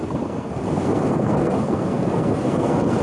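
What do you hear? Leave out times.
Wind rushing over the microphone of a moving motorcycle, mixed with engine and road noise, steady throughout.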